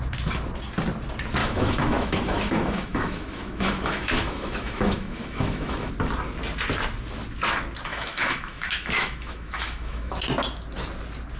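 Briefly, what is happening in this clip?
Footsteps scuffing and crunching on a gritty, debris-strewn tiled floor, with many irregular clicks and knocks.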